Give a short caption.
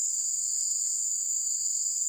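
A steady, high-pitched chorus of insects, an even drone with no break.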